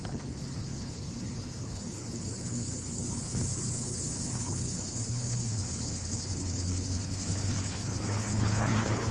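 Outdoor ambience: a steady high insect drone, as from crickets, over a low steady hum, with a few faint handling knocks near the end.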